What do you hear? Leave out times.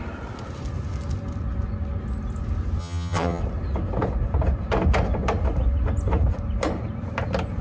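Scattered sharp clicks and taps of hand tools and brass fittings being worked at an air-conditioner condenser's service valves.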